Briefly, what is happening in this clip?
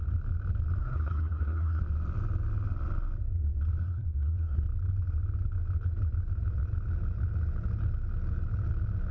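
Supercharged big-block Ford V8 in a hot-rod coupe running hard during a burnout, heard close up from an engine-mounted camera.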